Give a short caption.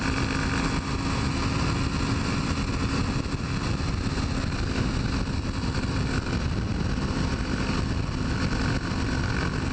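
Heavy wind buffeting on the microphone over a 2002 Suzuki GSX-R600's inline-four engine cruising at a steady speed, its tone holding one pitch under the wind.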